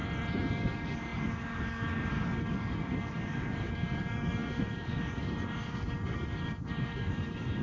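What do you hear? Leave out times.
Engine and rotor of a 550-size NOTAR radio-controlled model helicopter running steadily in flight: a constant high buzzing whine over a low rumble.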